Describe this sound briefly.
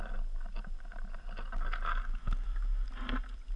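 Water moving and knocking against a submerged GoPro's waterproof housing as it is moved on a pole in an ice-fishing hole.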